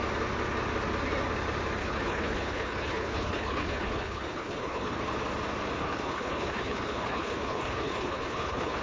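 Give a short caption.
Swaraj 855 FE tractor's three-cylinder diesel engine idling steadily.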